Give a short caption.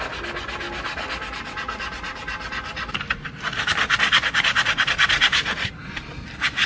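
Sandpaper rubbed by hand in rapid back-and-forth strokes, roughening an inflatable dinghy tube and the back of a repair patch for gluing.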